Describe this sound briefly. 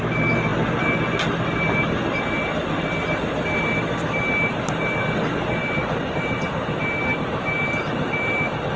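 Articulated lorry reversing, its reversing alarm sounding a steady run of single-tone beeps over the diesel engine's low running sound.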